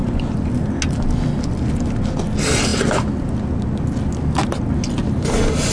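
Eating noises: bites and chewing of cheese-filled toast and rustling of its paper wrapper, with small clicks and two short crackly bursts about two and a half and five and a half seconds in, over a steady low hum.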